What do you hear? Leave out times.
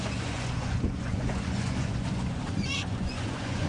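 Wind buffeting the microphone and water rushing and slapping along a sailboat's hull as it sails, over a steady low hum.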